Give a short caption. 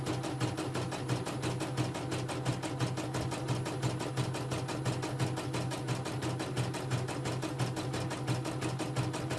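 CNY portable embroidery machine stitching out a design, with rapid, even needle strokes over a steady motor hum. It is a test run after its inner rotary hook, bobbin case, presser foot and tension spring were replaced.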